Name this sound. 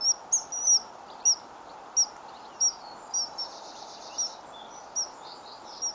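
kingfisher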